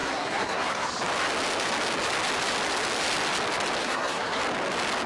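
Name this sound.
wind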